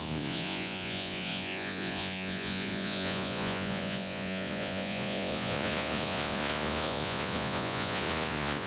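Offshore racing powerboat engines running hard at speed, a steady drone that rises in pitch just under half a second in. From about five and a half seconds in, rushing wind and water noise on the microphone grows over the engines.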